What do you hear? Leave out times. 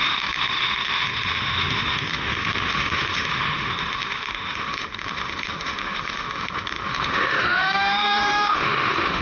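Wind buffeting a kitesurfing action camera's microphone over choppy water, a steady rushing noise that swells and eases.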